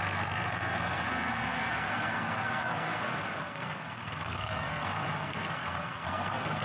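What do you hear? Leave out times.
Ford 6640 tractor's diesel engine working hard through a loud, fierce-sounding exhaust while pushing soil.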